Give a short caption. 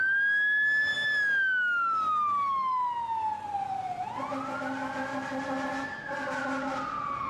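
Fire truck siren wailing, each sweep rising quickly and falling away more slowly.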